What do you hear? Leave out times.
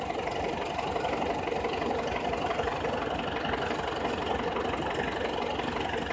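Tractor engine running steadily while it pulls a box blade through clay soil.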